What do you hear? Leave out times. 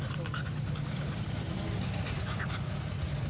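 A young Belgian Malinois panting steadily while being stroked, over a steady high drone.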